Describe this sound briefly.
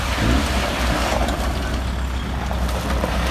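A 4x4 SUV's engine working hard as it climbs a steep, loose rock slope, heard from a distance over a steady low rumble.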